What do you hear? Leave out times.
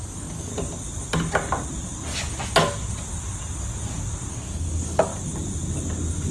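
A handful of small, sharp metal clicks and taps as the thin tabs of a small metal bezel are bent over by hand behind a wooden cabinet panel.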